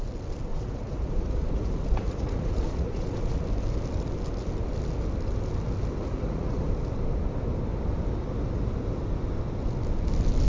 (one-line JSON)
{"title": "Punnetts Town, UK - Gusty Wind, Icy Snow", "date": "2017-01-12 19:20:00", "description": "First snow of Winter 16/17 with wind gusting. Tascam DR-05 placed on fence post with wind muff using internal microphone.", "latitude": "50.96", "longitude": "0.31", "altitude": "130", "timezone": "GMT+1"}